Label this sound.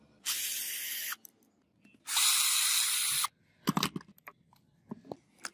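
aerosol spray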